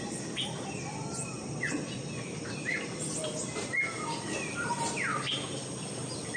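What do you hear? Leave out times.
Several wild birds chirping and calling in short rising and falling notes, with a couple of quick trills, over a steady high-pitched buzz.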